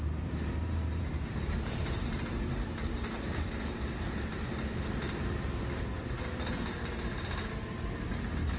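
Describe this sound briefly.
Diesel engine and drivetrain of a Stagecoach single-deck bus heard from inside the passenger saloon as it drives: a heavy low rumble, with the engine note rising and falling several times as it accelerates and changes gear.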